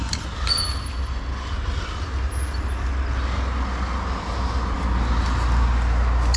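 Road traffic on a wide avenue: a motor vehicle's low engine rumble and tyre noise, growing louder toward the end. A few light clicks sound near the start and again near the end.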